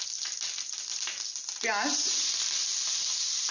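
Garlic and green chillies crackling in hot oil in a nonstick frying pan as a spatula stirs them. About one and a half seconds in, chopped onion is tipped into the oil and the sound jumps to a louder, steady sizzle.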